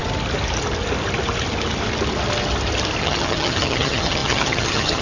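Small decorative rock waterfall: water pouring and trickling steadily over stones into a shallow pool.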